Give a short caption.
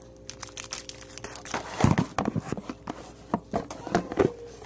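Crinkling and rustling handling noise close to a phone's microphone.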